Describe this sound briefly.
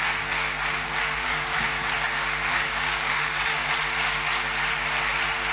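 Audience applauding steadily.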